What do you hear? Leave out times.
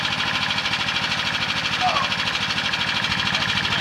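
Small engine running steadily at a constant speed, with faint voices calling now and then.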